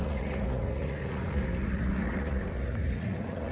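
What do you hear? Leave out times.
Twin radial piston engines of a PBY Catalina flying boat running steadily at low taxiing power, a deep even drone.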